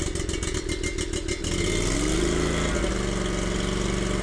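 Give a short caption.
48-inch commercial mower's engine being started.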